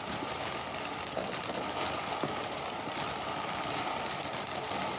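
Gold Dust ground fountain firework spraying sparks: a steady hiss laced with rapid fine crackling.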